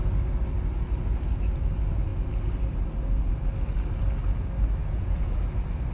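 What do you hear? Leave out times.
Low, steady rumble of a large container ship's engine as it passes close, mixed with wind buffeting the microphone; a faint steady hum runs through it.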